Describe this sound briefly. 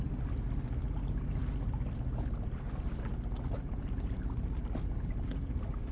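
Wind buffeting the microphone and water splashing along a small kayak's hull as the kayak slows down, with no clear outboard engine note.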